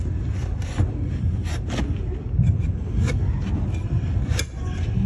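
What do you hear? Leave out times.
A donkey's hoof horn being pared with a wide flat push-type hoof knife: irregular sharp cutting and scraping sounds, with about a dozen louder snaps as the blade slices through. A steady low rumble runs underneath.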